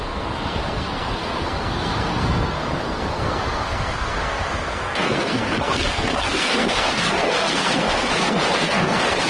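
Small waves washing up on a beach, a steady rush of surf. About five seconds in it turns louder and choppier, with splashing as a person runs into the sea through the shallows.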